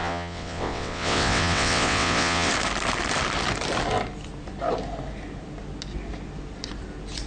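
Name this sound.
plastic packaging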